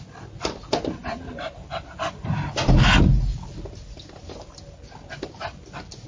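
Dog panting close by, a quick run of short breaths, with a loud rustling thump about three seconds in.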